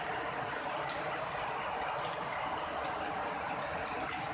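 Heavy rain pouring down steadily, an even hiss of falling water with scattered small splashes.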